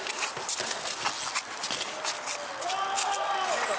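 A BMX bike clattering over paving, with a run of sharp clicks and knocks in the first two seconds. From about three seconds in, several people whoop and shout, cheering a landed trick.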